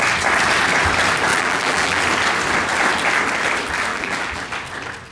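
Audience applauding, the clapping starting at once and dying away over the last second or so.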